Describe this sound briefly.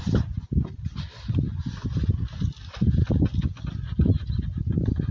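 Gusty low rumbling of wind buffeting a phone microphone.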